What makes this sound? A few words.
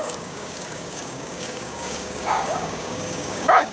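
dog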